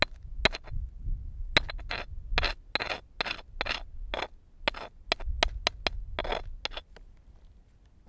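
Fingers scraping and tapping on a rough rock surface: a quick, irregular run of short gritty scrapes and clicks that stops shortly before the end, over a low rumble of wind on the microphone.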